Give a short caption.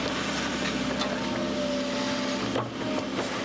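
Volvo EC140 tracked excavator's diesel engine running steadily under working load as the hydraulics move the boom and arm.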